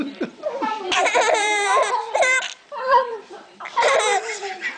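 Baby squealing and giggling: a run of high-pitched cries that mostly fall in pitch, with a long warbling squeal about a second in.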